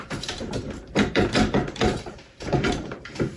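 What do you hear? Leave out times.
Clicks and knocks of a Ninebot Max electric scooter's folding stem and its mounting parts being handled and lifted.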